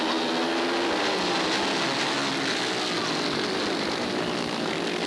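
Engines of several racing sidecar outfits running hard together as the pack takes a bend, a dense mix of engine notes with pitches rising and falling as the riders work the throttles.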